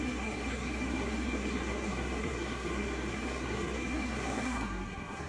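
Kubota L3301 HST tractor's three-cylinder diesel engine running steadily. Near the end it sags and breaks up for about a second, then picks back up. This is the intermittent loss of power that the owner traced to a faulty seat safety switch.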